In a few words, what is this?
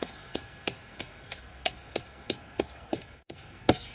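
campfire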